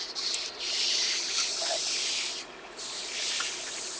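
Paper rustling as a coloring-book page is turned, then a hand rubs the new page flat: a soft, hissy swish with a brief pause a little before three seconds in.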